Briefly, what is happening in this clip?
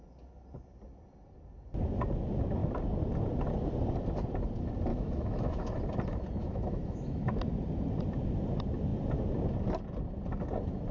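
Alpine coaster sled running down its steel tube track: a loud, steady rolling rattle of wheels on the rails, with scattered clicks.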